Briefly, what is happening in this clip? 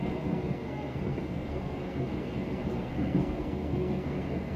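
Train running along the track.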